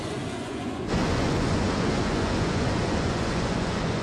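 Steady rushing roar of a VTOL aircraft's engines. It jumps louder about a second in and then holds even.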